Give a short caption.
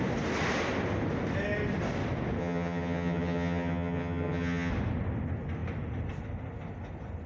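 R46 subway train pulling out of the station and passing close by: a loud, steady running noise with wheel clatter.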